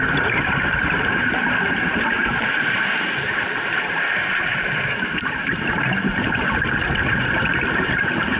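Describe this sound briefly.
Underwater sound of a scuba diver breathing through a regulator.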